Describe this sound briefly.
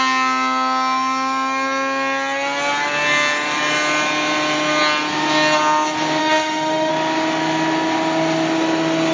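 Benchtop thickness planer running with a steady high whine.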